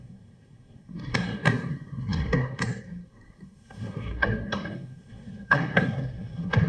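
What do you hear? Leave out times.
A run of light knocks and clicks, about fifteen in three clusters, each with a brief ring, like small objects being handled or set down on a hard surface.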